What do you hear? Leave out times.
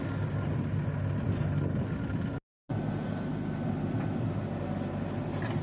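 JCB 3DX backhoe loader's four-cylinder diesel engine running steadily under load while the backhoe digs and dumps earth. Scattered knocks and scrapes come from the bucket and from falling soil and rocks.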